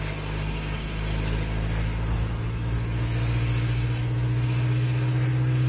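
Car engine running, heard from inside the cabin: a steady low drone over road or cabin noise that grows gradually louder.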